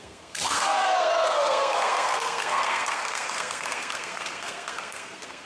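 A sharp crack of a bamboo shinai strike about half a second in, met at once by loud shouts and a burst of cheering and clapping that fades away over the next few seconds.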